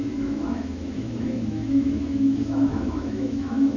Washington Township, NJ, USA - 2 Jamie Drive
This is a recording of a busy night at a regular family household.
Sewell, NJ, USA